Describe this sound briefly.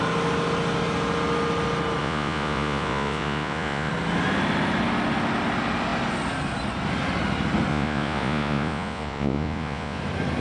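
Heavy truck's diesel engine pulling a house on a trailer past.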